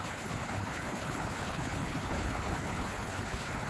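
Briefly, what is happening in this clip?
Steady wash of rain-swollen river water pouring over a series of low stepped weirs.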